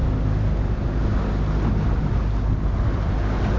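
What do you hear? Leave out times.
Small boat's motor running steadily as a low hum, under wind buffeting the microphone and the rush of choppy sea.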